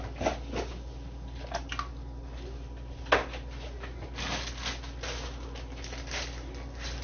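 Chopped onions being tipped and scraped into a pot, with scattered light knocks, scrapes and rustles of kitchenware against it and one sharper knock about three seconds in. A steady low hum runs underneath.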